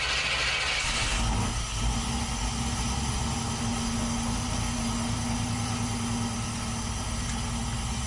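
A 1967 Camaro's engine, on a newly fitted ACES Killshot throttle-body fuel injection, cranks briefly on the starter, catches about one and a half seconds in, and keeps running steadily. It is the first start on the new, still untuned injection.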